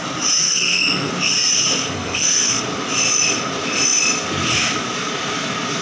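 Handheld butane gas torch on a canister being lit: the gas hisses in about six pulses roughly a second apart, then settles into a steady flame hiss about four and a half seconds in.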